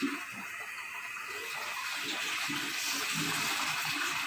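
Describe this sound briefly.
Pot of sinigang broth boiling, bubbling steadily under a layer of kangkong leaves.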